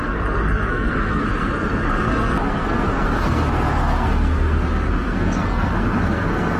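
A car driving, with steady road and engine noise and a low rumble.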